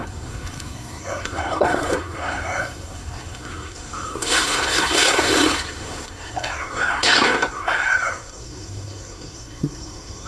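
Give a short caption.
Domestic chickens.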